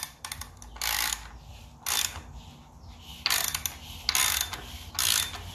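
Ratchet wrench on the crankshaft bolt of an Audi 2.0T engine, turning it over by hand with its pawl clicking in about six short bursts, roughly one a second. The new balance shaft and timing chains turn over without binding: "sounds good".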